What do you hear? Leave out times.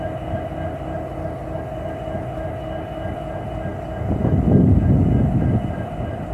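NYSW SD70M-2 diesel-electric locomotive, its EMD 710 prime mover running close by with a steady low rumble and high steady whines.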